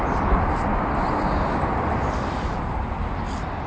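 Steady, low outdoor background noise, with a few faint short sounds on top and no clear single source.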